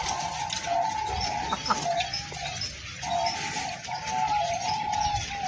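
Domestic hens clucking in a near-continuous run of short calls that step up and down in pitch, with faint clicks over them.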